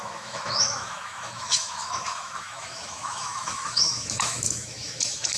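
Two short rising bird chirps, with a few sharp clicks in the second half.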